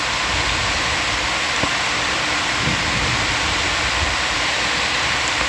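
Steady, even hiss of control-room background noise, with a tiny faint tick about one and a half seconds in.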